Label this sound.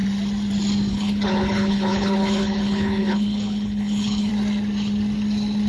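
hammer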